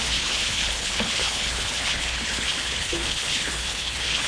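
Stir-fry of chicken, broccoli, bell peppers and onion in sesame sauce sizzling steadily in an electric wok, stirred with a wooden spatula that gives a few light knocks.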